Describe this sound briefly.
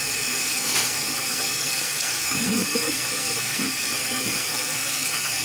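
Water tap turned on and running steadily into a sink.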